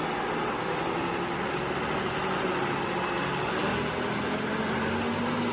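Mercedes-Benz Axor fire engine's diesel engine running as the truck pulls out and drives past: a steady engine and road noise.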